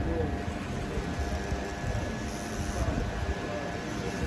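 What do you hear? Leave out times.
Corded electric hair trimmer buzzing steadily as it is worked along the back of the neck, under indistinct background voices.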